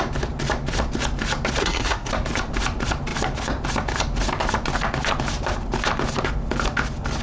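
A deck of tarot cards shuffled by hand: a quick, even run of card clicks, about five or six a second, with a brief pause near the end.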